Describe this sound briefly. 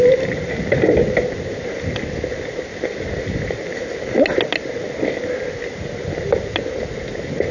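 Mountain bike riding along a dirt singletrack covered in dry fallen leaves: a steady rumble of tyre and trail noise, with scattered sharp clicks and knocks.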